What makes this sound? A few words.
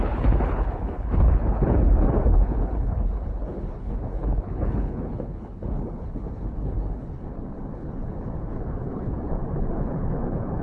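rumble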